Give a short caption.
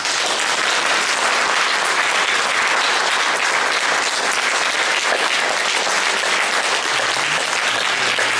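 Audience applauding: a few scattered claps.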